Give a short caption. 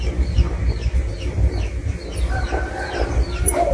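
Birds chirping in quick, short, high falling notes repeating throughout, with an occasional lower call mixed in.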